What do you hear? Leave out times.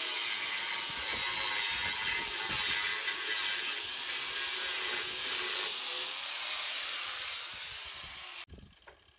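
Angle grinder cutting into a rusted steel chassis rail.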